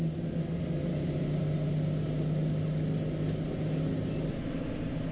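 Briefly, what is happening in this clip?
New Holland T7.210 tractor's six-cylinder diesel engine running steadily as the tractor drives along the road, heard from inside the cab.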